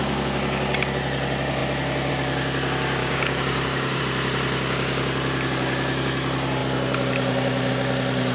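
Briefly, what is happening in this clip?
Nissan 350Z's 3.5-litre V6 idling, its speed stepping down and back up a few times, with an exhaust leak still blowing at the joint where the right-bank manifold meets the cat despite its nuts having been tightened.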